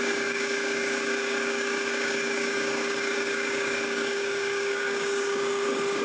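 Metal lathe running: a faint, steady hum with a thin whine from the motor and spindle.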